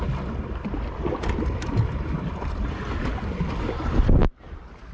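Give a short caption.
Sea water washing against shoreline rocks, with wind rumbling on the microphone and scattered small clicks and knocks.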